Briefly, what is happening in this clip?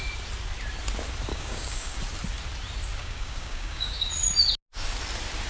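Outdoor ambience in overgrown countryside: a steady low rumble with a noisy hiss, and a few short, faint bird chirps.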